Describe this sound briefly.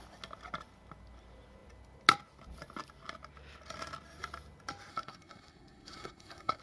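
Can-opener blade of a stainless steel Sheffield-made British Army clasp knife cutting around the rim of a tin can lid in short levering strokes: a run of irregular metallic clicks and scrapes.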